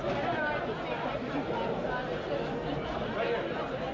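Many people talking at once in a large room: a steady babble of overlapping conversations with no single voice standing out.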